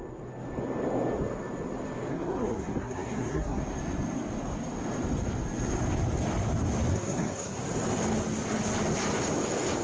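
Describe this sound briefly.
Lockheed Martin CC-130J Super Hercules's four Rolls-Royce AE 2100 turboprops with six-bladed propellers, flying a landing approach with gear down.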